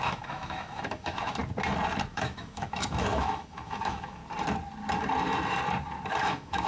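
Light clicks, knocks and rattles from handling the model fire engine's aluminium-and-brass ladder assembly as it is lifted off the body, over a faint steady hum.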